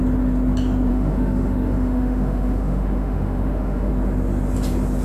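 Steady low hum of room noise, with a brief squeak about a second in and faint scratchy strokes near the end from a marker writing on a whiteboard.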